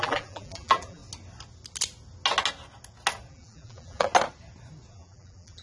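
Hand tools clinking and scraping on metal as locking pliers and a wrench work the rocker-arm adjuster nut of a small engine's valve, setting the valve clearance. A series of sharp metallic clicks and short scrapes, irregular, ending a little after four seconds in.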